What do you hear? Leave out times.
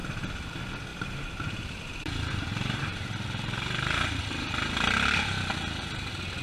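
Trials motorcycle engine running at low revs.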